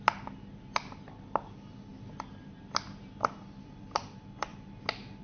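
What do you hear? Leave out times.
Bubbles of a silicone pop it fidget toy being pushed through one at a time by a finger.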